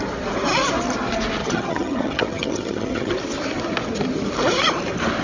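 Handling noise of a black fabric shoulder bag and a paper card, with a couple of sharp clicks. Faint voices of other people are in the background.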